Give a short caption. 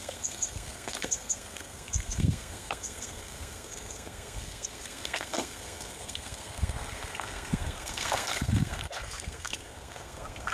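Feet wading through shallow muddy creek water.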